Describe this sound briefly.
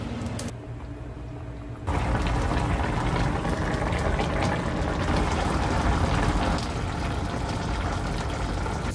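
Braised spicy chicken stew bubbling and seething as it simmers in a frying pan.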